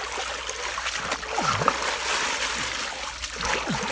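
Bare hands digging and scooping through wet mud, with squelching, splattering sounds of the mud being worked.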